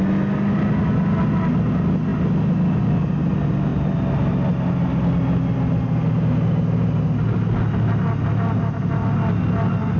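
Chevrolet 327 small-block V8 in a Datsun 240Z running on track, heard loud from inside the cabin, its note holding fairly steady with small rises and falls in pitch.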